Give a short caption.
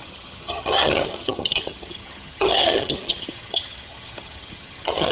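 Meat frying and sizzling in a pan while a spatula stirs and scrapes it in irregular strokes.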